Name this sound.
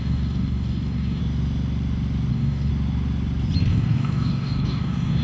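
engine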